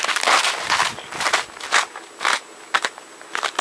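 Footsteps crunching in snow at about two steps a second, fading near the end as the walker moves away.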